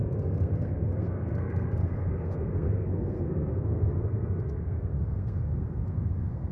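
Tupolev Tu-154 airliner climbing out after takeoff, its three rear-mounted jet engines making a loud, steady, low rumble that eases slightly near the end as it draws away.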